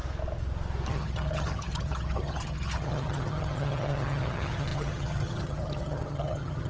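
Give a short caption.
Steady low rumble of wind on the microphone and water slapping against a small boat's hull at sea, with scattered light knocks.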